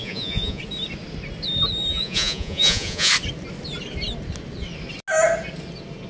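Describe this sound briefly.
Young domestic chicks peeping, with many short high chirps overlapping throughout and occasional lower clucking notes.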